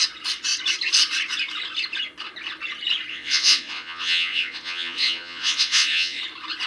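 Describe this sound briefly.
A flock of budgerigars chattering: many short chirps and squawks overlapping without a break.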